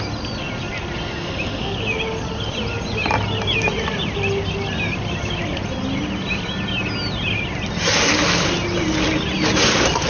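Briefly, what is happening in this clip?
Outdoor rural background with scattered small bird chirps and a steady low hum.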